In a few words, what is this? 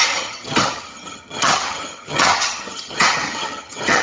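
hammer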